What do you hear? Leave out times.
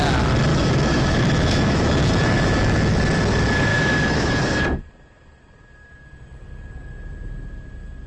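A running helicopter.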